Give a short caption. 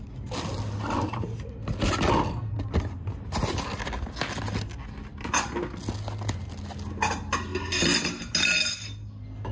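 Dishes and cutlery clinking and knocking: irregular clatter of utensils against plates and bowls, with short lulls between bursts.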